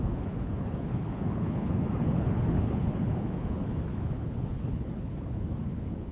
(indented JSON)
{
  "title": "寧埔, Taitung County - sound of the waves",
  "date": "2014-09-08 14:13:00",
  "description": "Sound of the waves, Traffic Sound, Thunder\nZoom H2n MS+XY",
  "latitude": "23.23",
  "longitude": "121.41",
  "altitude": "5",
  "timezone": "Asia/Taipei"
}